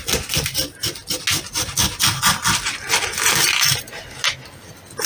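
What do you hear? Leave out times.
Knife slitting open the belly of a half-thawed trout: an uneven run of short, faint scratchy cutting strokes as the blade works through the skin.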